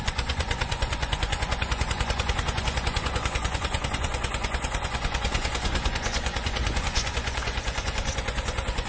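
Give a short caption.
Tractor engine running with a fast, even chugging beat.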